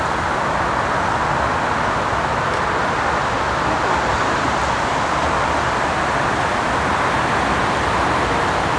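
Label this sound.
starling flock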